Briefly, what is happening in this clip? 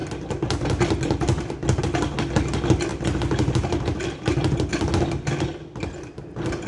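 Speed bag being punched in a fast, steady drumming rhythm, the leather bag rattling against its wooden rebound platform.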